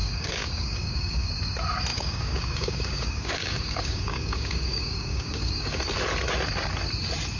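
Twigs burning in a small metal twig stove, crackling with a few sharp pops, over a steady low rumble. Insects chirr steadily in a thin high band throughout.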